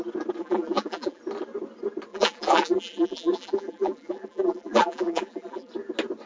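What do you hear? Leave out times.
Floor jack hydraulic cylinder and ram handled by hand over a plastic oil drain pan: irregular light clicks, taps and scrapes of metal parts.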